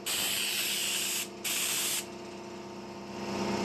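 Air spray gun with a 2.5 mm nozzle spraying thick speckled decorative paint: a loud hiss in two bursts with a short break between them, then quieter for about a second with a steady hum underneath, the hiss building up again near the end.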